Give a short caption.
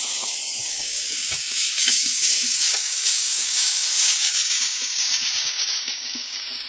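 Smashed beef burger patties sizzling loudly on a hot flat-top griddle, a steady frying hiss. A few sharp knocks of the metal tools on the griddle break in now and then.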